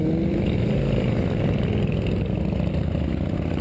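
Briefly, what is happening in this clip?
A procession of motorcycles riding past one after another, their engines overlapping, each engine note rising and falling as the bike accelerates through the turn.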